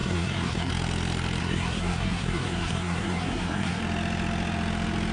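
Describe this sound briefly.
Powertrac Euro 50 tractor's diesel engine running steadily at a constant pitch while it drives an 8-foot rotavator tilling soil. The 50 hp tractor runs light and unstrained under this load.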